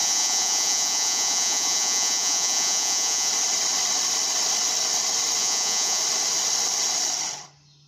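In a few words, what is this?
hand blender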